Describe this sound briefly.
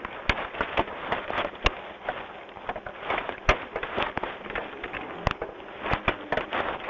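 Crackling and popping on a police car's dash-camera audio: many irregular clicks.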